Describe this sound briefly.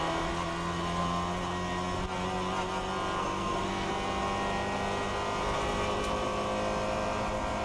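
Fiat Palio race car's four-cylinder engine under hard acceleration, heard from inside the cabin.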